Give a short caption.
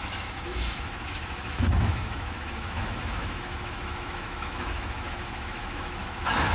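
Distant garbage truck working along a street.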